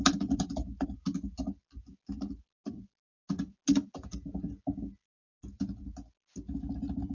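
Computer keyboard typing: uneven runs of keystrokes with brief pauses between them.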